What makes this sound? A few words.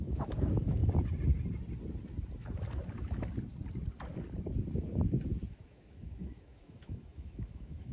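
boat hull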